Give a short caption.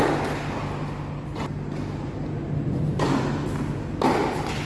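Tennis ball struck by rackets in a doubles rally.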